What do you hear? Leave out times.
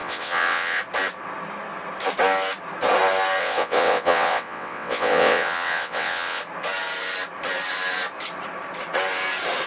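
Cordless drill boring into a hand-held block of wood in repeated short trigger bursts.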